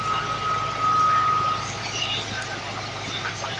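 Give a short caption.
Volvo B5TL double-decker bus's four-cylinder diesel engine running with a steady low hum, heard from the upper deck while the bus is moving.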